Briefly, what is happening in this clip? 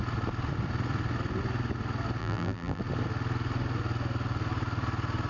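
An engine running steadily at idle, a low even hum that does not change in pitch or level.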